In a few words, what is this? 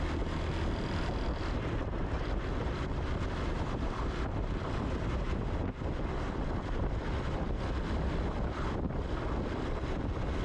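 motorcycle engine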